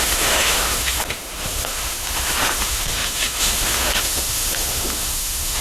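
Steady low hiss with a handful of faint, sharp clicks spread through it: handling noise from a handheld camera being moved around.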